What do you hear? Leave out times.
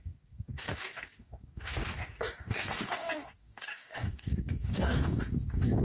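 Trampoline being jumped on.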